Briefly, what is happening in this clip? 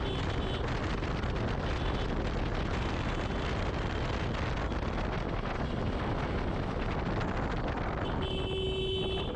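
Motorcycle ride heard from the rider's camera: steady rush of wind over the microphone mixed with the engine running at cruising speed.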